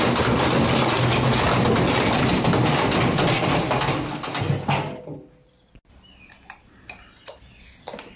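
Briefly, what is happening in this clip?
Indesit washing machine spinning with a heavy brick loose in its drum: a violent, continuous banging and rattling of the brick against the drum and the battered cabinet.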